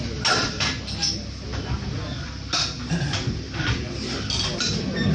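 Metal barbell plates clanking as the weight on a squat bar is changed: two sharp clanks just after the start and another about two and a half seconds in.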